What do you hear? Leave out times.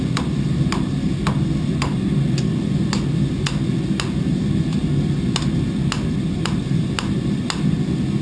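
Hand hammer striking a red-hot steel blade on an anvil.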